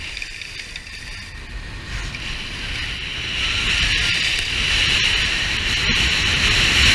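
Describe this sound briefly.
Wind buffeting the camera microphone and skis hissing over groomed snow during a fast downhill run.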